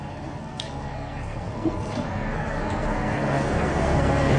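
Soft wet squishing and a few small clicks of fingers kneading fufu and scooping egusi soup from plates, over a steady background noise that grows louder toward the end.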